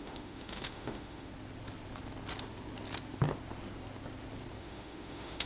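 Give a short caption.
Baked cornstarch chunks being crumbled by hand and crunched in the mouth.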